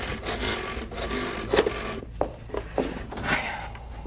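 Corded desk telephone being handled and dialed: soft rustling with a few light clicks.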